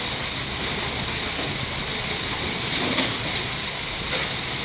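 Engine of an old crawler piling crane running steadily, a rattling mechanical drone with a hiss on top and a couple of faint metallic squeaks.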